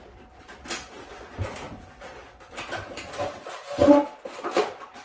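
Light kitchen knocks and handling clatter, with one sharp knock about a second in and a louder cluster of knocks around four to five seconds in.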